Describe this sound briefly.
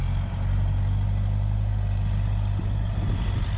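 Kubota M6040 tractor's diesel engine running under load as its front loader pushes a heavy implement, the engine note stepping up and down.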